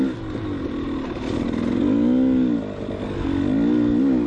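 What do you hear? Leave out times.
Dirt bike engine revving up and down over and over, its pitch rising and falling with the throttle, with short dips where the throttle is closed.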